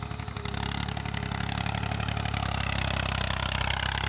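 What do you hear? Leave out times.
Massey Ferguson 240 tractor's three-cylinder diesel engine working under load while its front blade pushes sand.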